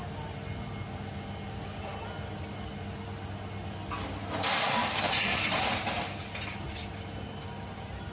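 An engine runs steadily throughout. About four and a half seconds in, a loud crash and clatter of scrap metal sounds as the grapple drops its load onto the scrap pile, dying away over about a second and a half.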